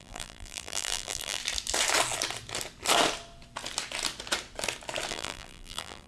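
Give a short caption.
A foil trading-card pack wrapper being torn open and crinkled.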